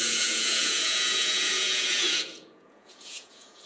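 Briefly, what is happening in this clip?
A short thump.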